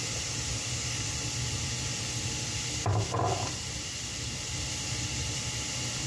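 Two sharp knocks in quick succession about halfway through, over a steady hiss.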